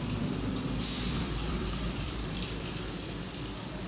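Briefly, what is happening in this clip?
A hand pressing and rubbing a vinyl decal onto a painted metal motorcycle fuel tank.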